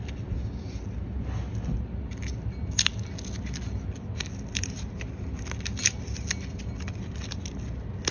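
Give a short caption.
Blue painter's masking tape being peeled off a freshly painted metal steering column, with irregular crackles and sharp snaps as it pulls away and crinkles in the hand.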